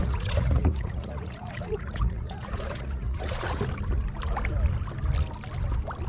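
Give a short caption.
Shallow seawater sloshing and splashing close to the microphone, in irregular surges over a low rumble.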